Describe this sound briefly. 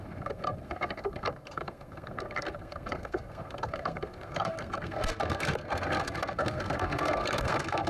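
Golf clubs clattering against each other in their bag on a moving golf cart.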